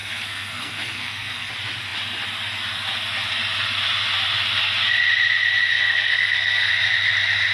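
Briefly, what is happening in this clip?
Sound decoder of a Trix Ce 6/8 II 'Crocodile' model locomotive playing through its small loudspeaker: a loud hiss switches on abruptly and grows louder.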